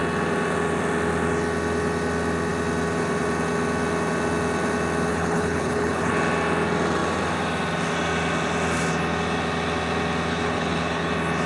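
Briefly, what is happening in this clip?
Kubota compact diesel tractor running steadily under load, driving a Maschio PTO power harrow through the soil, with an even, unchanging engine note.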